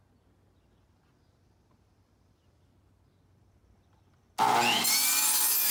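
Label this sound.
miter saw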